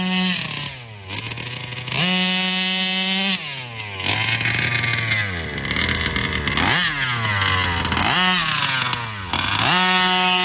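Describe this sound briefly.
Meyer-ported 32cc two-stroke engine of a Rovan 1/5-scale RC buggy, fitted with a Taylor RC side pipe and a Roostertail 990 carburetor, revving up and dropping back again and again as the buggy is driven in bursts.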